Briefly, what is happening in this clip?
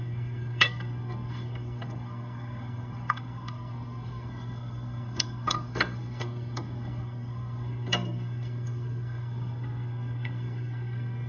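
Scattered metal clicks and clinks.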